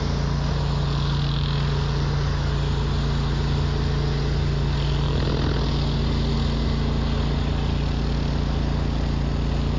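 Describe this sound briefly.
Commercial hot-water pressure washer rig running steadily: a constant engine hum with a steady hiss of water spray from a surface cleaner working concrete.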